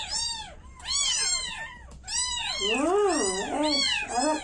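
Week-old kittens mewing over and over in short, high, arching cries, two or three a second. From about three seconds in, several cry at once, some at a lower pitch.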